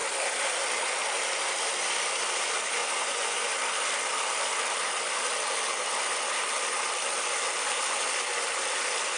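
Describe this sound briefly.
Hot-water pressure washer surface cleaner with vacuum recovery working a concrete floor: a steady, unbroken hiss of high-pressure spray from the spinning jets under the housing, mixed with machine whir.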